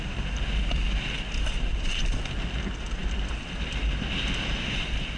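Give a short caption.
Wind buffeting a helmet-mounted GoPro on a mountain bike ride, a heavy low rumble under a steady high hiss with a few light rattles.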